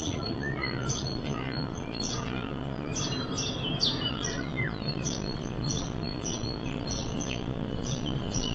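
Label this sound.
songbirds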